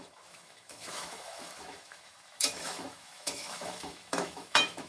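Flat metal spatula stirring chicken curry in a steel kadhai, with a few sharp scrapes and knocks against the pan in the second half over a faint sizzle of the cooking oil.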